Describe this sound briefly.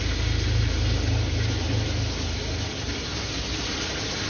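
Onion and garlic frying in oil in an electric skillet, a steady sizzling hiss, over a steady low rumble, with a couple of light clicks.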